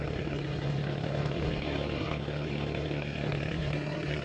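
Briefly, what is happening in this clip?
Motorcycle engine running while riding.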